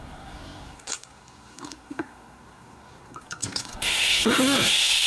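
A few small clicks and knocks, then about four seconds in a gush of running water with gurgling drips that lasts under two seconds.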